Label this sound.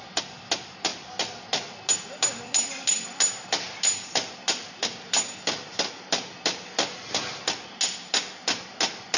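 tap-down tool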